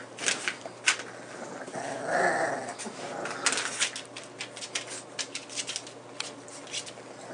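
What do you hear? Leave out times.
Young bullmastiff puppies whimpering and squealing as they crawl over one another.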